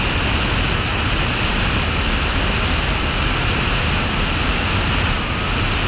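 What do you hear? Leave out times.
Room tone.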